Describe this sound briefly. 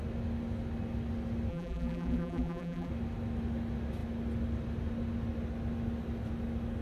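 Cabin noise of an Airbus A319-132 climbing: its IAE V2500 turbofan engines drone steadily under the wing, a deep rumble with a constant hum over it.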